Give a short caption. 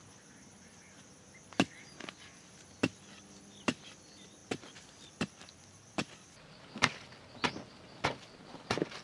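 Wooden stick striking hard, dry earth in sharp thuds as ground is dug by hand.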